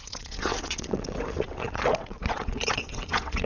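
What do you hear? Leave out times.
Eating sounds of Chapagetti black-bean-sauce instant noodles: slurping mouthfuls of noodles and chewing, with a dense, irregular run of wet smacks and crunches.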